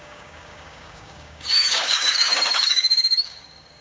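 Firework fountain spraying sparks with a faint hiss. About one and a half seconds in, a loud, high whistle starts, holds one pitch for nearly two seconds with a fast flutter toward its end, then cuts off sharply.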